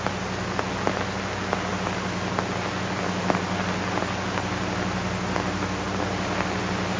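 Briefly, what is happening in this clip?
A steady rain-like hiss with scattered faint clicks, over a low steady hum.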